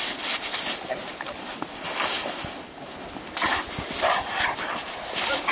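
Bernese mountain dog burrowing its face through snow and rolling on its back in it: irregular bursts of snow crunching and scraping, loudest about three and a half seconds in and again near the end.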